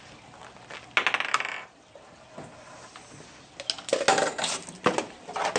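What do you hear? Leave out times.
Knocks and clatter from a homemade Rube Goldberg machine running, with a marble, PVC pipes, a plastic bucket and other pieces striking one another.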